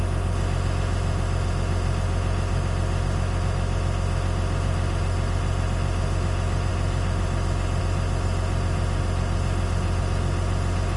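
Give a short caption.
Cat 315C L excavator's diesel engine idling steadily, heard from inside the cab with a deep, even hum.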